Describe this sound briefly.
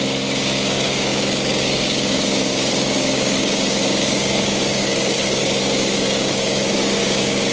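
Small single-engine plane's piston engine and propeller droning steadily, heard from inside the cabin.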